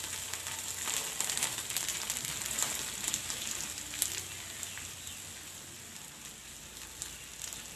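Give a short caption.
An egg frying in oil on a hot flat pan.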